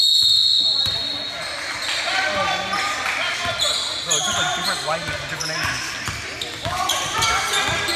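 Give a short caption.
Basketball game in a gym hall: the ball bouncing on the hardwood court amid voices from players and crowd.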